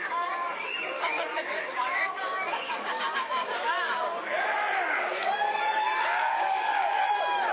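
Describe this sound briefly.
Crowd of spectators chattering, many voices overlapping.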